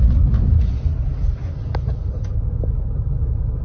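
Car driving along a winding road, heard from inside the cabin: a steady low rumble of engine and tyres, a little louder for the first second or so, then settling.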